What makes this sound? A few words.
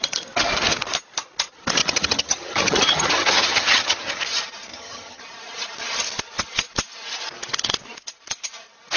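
metal bolts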